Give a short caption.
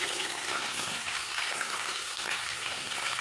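Sticks of taro (arbi) sizzling in hot oil in a kadhai as a wooden spatula stirs them, with scattered scrapes and taps of the spatula against the pan over a steady frying hiss.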